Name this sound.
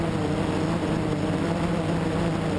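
quadcopter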